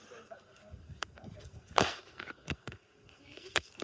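A few scattered footsteps and knocks, the loudest about two seconds in, with faint voices early on.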